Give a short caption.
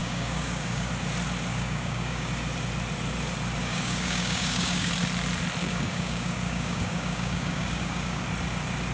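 Pressure washer engine running steadily, with the hiss of high-pressure water spraying under two rotary surface cleaners on concrete.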